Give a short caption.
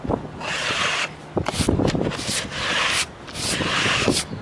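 A stiff hand brush and a push broom sweeping sawdust off the freshly sawn surface of a maple slab.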